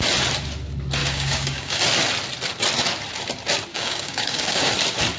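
Plastic produce bag crinkling and crackling in short, irregular rustles as a bunch of bok choy is handled and unwrapped. A low hum sounds under it for the first couple of seconds.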